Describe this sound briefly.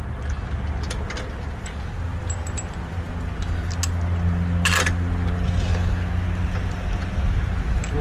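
Steel lug bolts being threaded by hand into an alloy wheel: light metallic clicks and clinks.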